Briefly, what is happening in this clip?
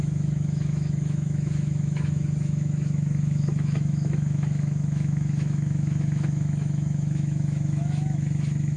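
A loud, steady low machine hum runs without a break, with faint scattered clicks over it.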